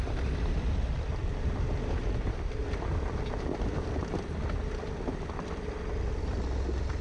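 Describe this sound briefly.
Adventure motorcycle engines running as the bikes ride, under a heavy low wind rumble on the camera microphone.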